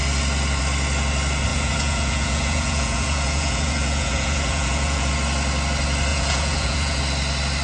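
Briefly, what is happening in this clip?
Heavy diesel engine of earthmoving machinery running steadily.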